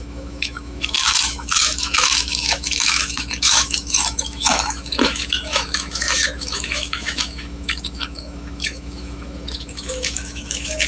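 Biting into and chewing crispy deep-fried chicken: a run of sharp crunches through the first half, easing to quieter chewing, with a few more crunches near the end.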